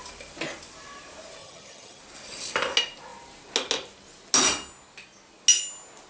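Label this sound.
hammer on anvil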